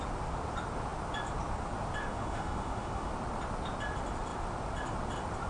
studio, Berlin-Treptow - emitter19 restroom
halogen lights and water
Berlin, Germany, 23 November 2012